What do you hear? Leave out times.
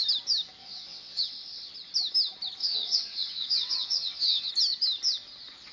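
A cage full of white-eyes (pleci) chirping busily.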